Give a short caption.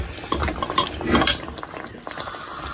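Steel ladle stirring meat pieces in a steel cooking pot, clinking and scraping against the pot's sides and bottom, over a faint steady sizzle of the meat frying in oil.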